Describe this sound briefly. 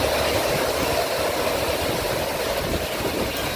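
Ocean surf breaking on a beach, a steady wash of waves, with wind buffeting the microphone.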